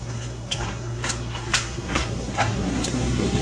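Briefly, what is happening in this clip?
Scattered short, sharp clicks over a steady low hum.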